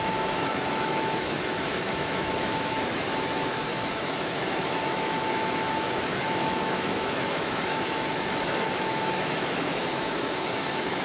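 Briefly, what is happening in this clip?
French fry production line machinery running: a steady, even mechanical noise with a high steady whine through it that drops out briefly a few times.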